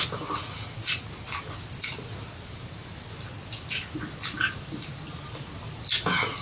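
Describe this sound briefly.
Hand-eating sounds: rice and dal squished by fingers in a steel plate and chewed with wet mouth smacks, heard as faint, scattered wet clicks.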